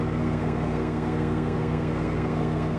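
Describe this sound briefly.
Frick circular sawmill running steadily at speed, its engine and belt drive turning the big blade free between cuts, with no change in load.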